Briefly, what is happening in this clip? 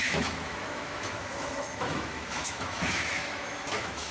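Abrasive velcro disc punching press and factory machinery running.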